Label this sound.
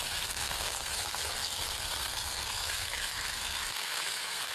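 frying food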